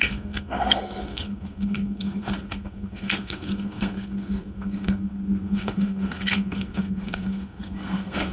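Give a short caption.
Scattered sharp clicks and soft rustles of hands and tools handling bonsai wire on a lemon tree's branches, about eight clicks spread irregularly, over a low steady hum.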